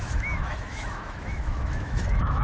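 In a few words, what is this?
goose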